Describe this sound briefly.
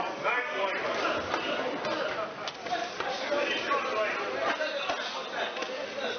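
Ringside voices and arena crowd calling out during a boxing bout, overlapping and continuous, with a few sharp slaps of gloved punches landing.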